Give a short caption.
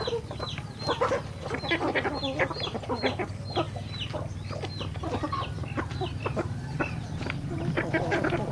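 A flock of chickens clucking softly as they feed, with a dense patter of quick taps from beaks pecking grain out of a bamboo trough.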